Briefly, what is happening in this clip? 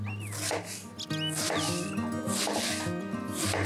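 Kitchen knife chopping food on a cutting board.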